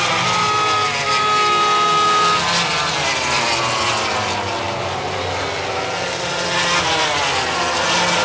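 A pack of 800 cc four-stroke MotoGP racing motorcycles running at speed. Many overlapping engine notes rise and fall as the riders accelerate, shift and brake through the corners.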